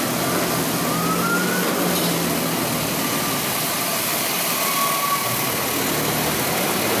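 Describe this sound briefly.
Rotary surface-cleaner head spraying hot high-pressure water onto concrete to strip rubber tyre marks.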